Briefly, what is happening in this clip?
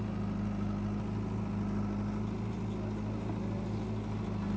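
Diesel engines running steadily: a tractor and a JCB 3DX backhoe loader idling and working.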